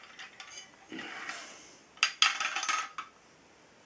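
Metal drill-press parts handled: the toothed column rack and table bracket of a WEN 4210 drill press clink and rattle, with a short clatter of sharp clicks about two seconds in.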